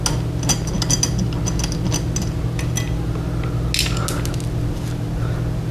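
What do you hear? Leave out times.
Hand screwdriver with a T25 Torx bit backing a screw out of a motorcycle's plastic lower fairing: a run of small, irregular metallic clicks.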